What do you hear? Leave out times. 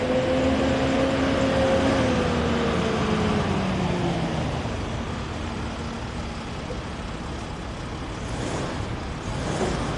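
Motor vehicles driving past on a city street.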